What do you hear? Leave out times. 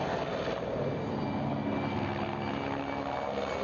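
Mi-8-type military helicopter flying low overhead.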